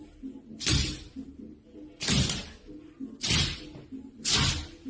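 A puppy barking in short, sharp barks, about five of them roughly a second apart, two coming close together midway.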